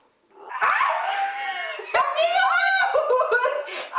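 A young woman shrieks about a second in after pressing an egg against her own head, then two women laugh loudly and squeal.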